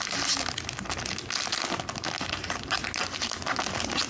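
Foil wrapper of a Contenders football card pack crinkling and tearing as it is opened by hand: a dense run of sharp crackles, loudest about half a second in and again about one and a half seconds in.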